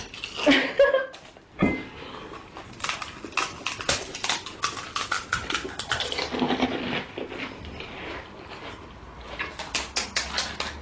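Crisp pani puri shells crunching and cracking as they are chewed and broken open, in quick runs of sharp clicks, with occasional clinks of spoon against bowl.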